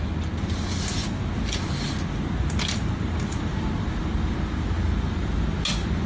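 Plastic and metal parts of an HP LaserJet P3015 fuser assembly scraping and clicking as it is handled and taken apart, with one sharp click about five and a half seconds in, over a low steady hum.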